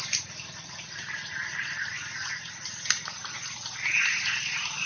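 Insects trilling steadily in the background: a high-pitched, unbroken tone with softer chirring patches, broken by two faint clicks.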